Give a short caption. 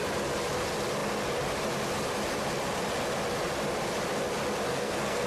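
Saab 340 turboprop airliner's engines running, a loud steady drone with a constant hum that holds its pitch throughout.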